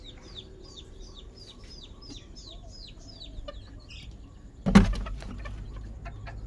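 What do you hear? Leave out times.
Serama bantam chickens calling.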